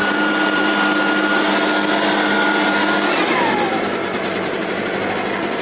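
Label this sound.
leaf blower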